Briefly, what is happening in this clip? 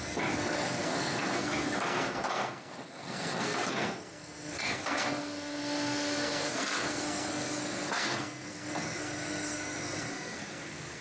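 Concrete paver-block making machine running through its moulding cycle: a steady motor hum under repeated metallic clanks and knocks, with a few loud rattling stretches.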